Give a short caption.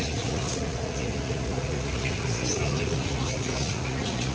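Interior of an MTR East Rail Line R-train carriage: the train running slowly alongside a station platform, a steady low rumble of running gear, with faint voices in the background.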